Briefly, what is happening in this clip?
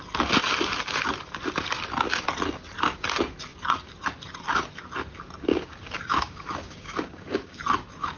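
Crushed ice crunched between the teeth.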